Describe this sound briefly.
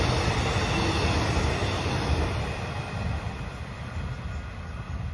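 Alstom X'Trapolis electric train passing at speed: rail and wheel noise builds, peaks as it goes by and fades away.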